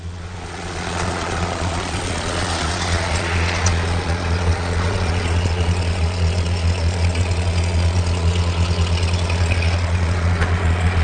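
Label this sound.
tractor engine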